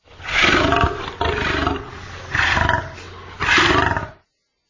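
Lion roaring: four loud, deep roars in quick succession, about a second apart.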